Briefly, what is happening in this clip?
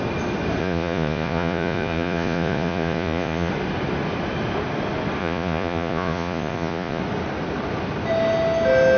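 Alstom Metropolis C830 metro train rumbling steadily as it pulls away into the tunnel, muffled behind closed platform screen doors.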